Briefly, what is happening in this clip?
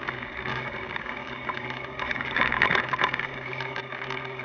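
Steady road and wind noise picked up by a bicycle-mounted camera while riding.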